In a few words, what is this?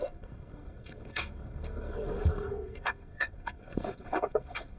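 eating snails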